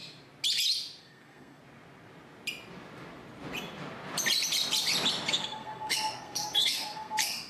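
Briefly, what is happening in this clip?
Caged lovebirds chirping: short, shrill, high-pitched calls in quick runs of several at a time.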